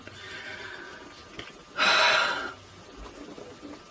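A woman's faint intake of breath, then about two seconds in one loud, breathy exhale lasting under a second: a nervous sigh or blow of air as she braces herself.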